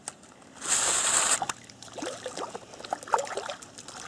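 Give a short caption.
A hooked crucian carp splashing at the surface among reeds.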